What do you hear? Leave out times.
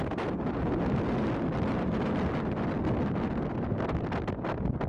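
Wind buffeting the microphone of a moving car, with the car's road and engine noise underneath.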